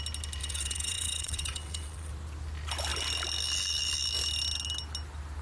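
Fishing reel ratchet clicking rapidly with a ringing metallic tone, in two runs of about two seconds each, a short pause between them.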